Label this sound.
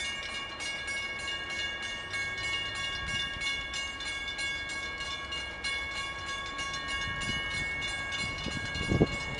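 crossing bell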